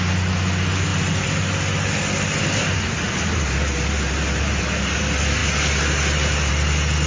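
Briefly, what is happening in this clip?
Motor vehicle running: a steady low engine hum with road noise over it.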